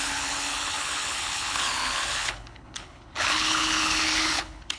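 Hitachi 12V cordless drill-driver motor running at free speed with a steady whine, smooth and quiet. It stops about halfway, a click follows, it runs again for just over a second at a slightly higher pitch, then stops with another click.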